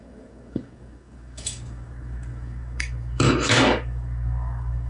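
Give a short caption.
Small metal scissors handled and snipping: a handful of sharp metallic clicks.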